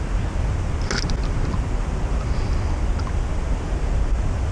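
Spinning rod and reel being worked while a hooked pike is played: one sharp click about a second in, then a few faint ticks, over a faint low rumble.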